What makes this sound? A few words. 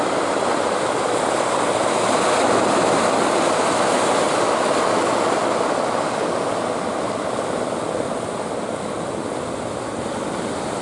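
ocean waves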